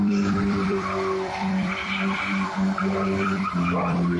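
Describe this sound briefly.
Rally car drifting, its engine held at high revs while the tyres squeal and skid on tarmac.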